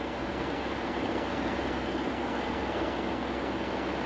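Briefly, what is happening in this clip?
Hürlimann D70 tractor's diesel engine running steadily while driving along a road.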